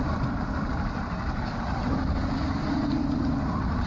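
Mercury outboard motor idling, a steady low rumble with water churning around the stern.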